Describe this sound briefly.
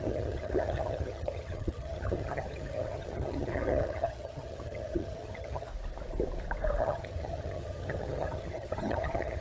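Muffled underwater ambience picked up by a camera underwater: a steady low rumble with scattered faint clicks and swishes.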